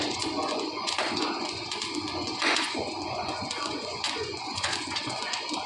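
Oil in a hot wok over a gas burner crackling faintly, with a few scattered small pops, the sharpest about two and a half seconds in.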